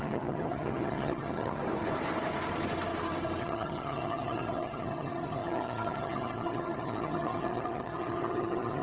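Motor vehicle engine running at a steady pitch, a constant loud drone with rattly noise over it.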